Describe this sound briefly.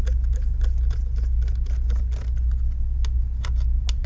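Small Phillips screwdriver backing out laptop hinge screws.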